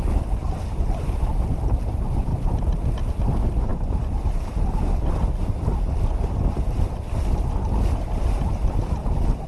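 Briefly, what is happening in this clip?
Wind buffeting the microphone over water rushing along the hull of a sailboat heeled under sail: a steady, rough noise.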